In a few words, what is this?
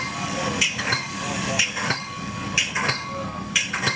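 train bell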